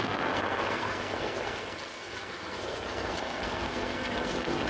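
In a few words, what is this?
aircraft engine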